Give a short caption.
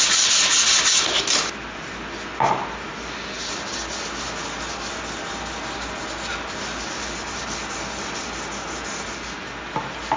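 Hands and a cloth rubbing over a pine board and its hardwood runner.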